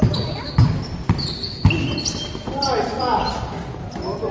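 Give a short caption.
Basketballs bouncing and being dribbled on a concrete court during a pickup game: many short thuds throughout, with players shouting to each other, in a large open hall.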